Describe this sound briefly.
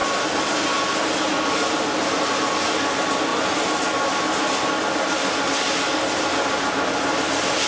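Wire coiling machine running steadily, laying wire into a caged coil: a loud, even mechanical noise with a few faint steady tones running through it.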